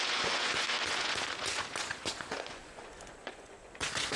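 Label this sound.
fireworks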